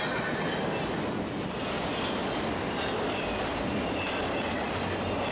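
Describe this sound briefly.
A freight train's cars, covered hoppers and tank cars, rolling past close by: a loud, steady rumble and rattle of steel wheels on rail, with faint wheel squeal.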